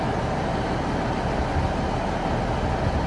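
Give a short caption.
A stationary train running with a steady mechanical hum and drone that does not change.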